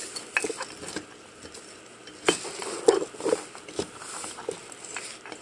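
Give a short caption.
Handling and cleaning of disassembled metal Nikki carburetor parts.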